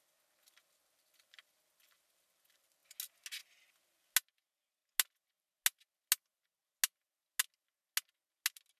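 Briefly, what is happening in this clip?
Workbench handling sounds while scouring pads are unpacked, marked and punched.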